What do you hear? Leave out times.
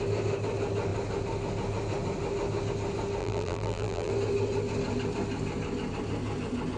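Electric-motor-driven areca nut (betel nut) cutting machine running with a steady mechanical hum.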